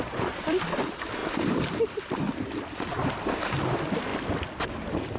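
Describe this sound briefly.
A horse wading through a shallow pond, its hooves splashing and sloshing through the water in an uneven rhythm.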